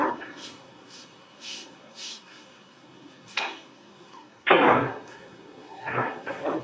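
Pool balls clicking and knocking on a pool table during play. There is a sharp ball-on-ball click about three seconds in, and the loudest, heavier knock comes about a second later.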